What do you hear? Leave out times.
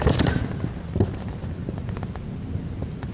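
Paper user's manual being handled and unfolded.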